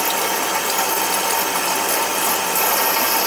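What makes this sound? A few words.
machine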